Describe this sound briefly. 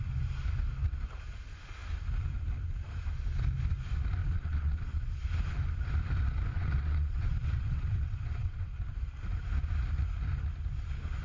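Strong wind buffeting the microphone over the rush and hiss of water and spray along the hull of a sailboat heeled over and driving through rough, wind-driven seas.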